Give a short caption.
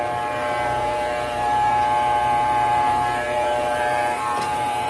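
Corded electric hair clippers running with a steady buzz while trimming the front of a hairline.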